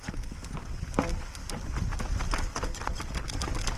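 Mountain bike clattering over rocks on a descent: irregular knocks and rattles from tyres, chain and frame, over a steady low rumble. The rider calls the line through this rough section a bad one.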